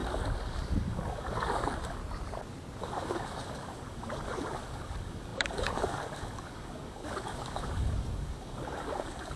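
Water sloshing and reed stems swishing against someone pushing through a flooded reed bed, in a steady rhythm of about one stroke every second and a half, with a single sharp click about five seconds in.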